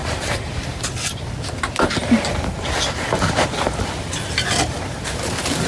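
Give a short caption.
Scattered knocks and clatters of split firewood being handled at a woodpile.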